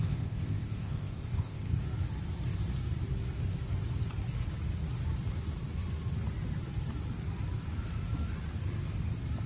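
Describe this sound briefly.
Insects chirping in repeated trains of rapid, high-pitched pulses, over a steady low rumble.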